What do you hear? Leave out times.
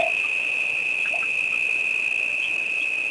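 Insects trilling steadily at one high pitch.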